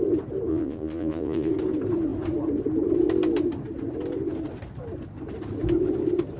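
A loft full of Pakistani high flyer pigeons cooing, many overlapping coos with scattered light clicks.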